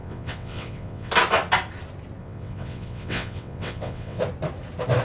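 Hand tools and small metal bolts clinking and clacking as they are handled, with a cluster of louder clacks about one and a half seconds in and a few lighter knocks later.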